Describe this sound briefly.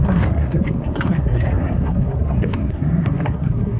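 Water lapping against the hull of a small boat, with many small clicks and splashes over a low steady rumble.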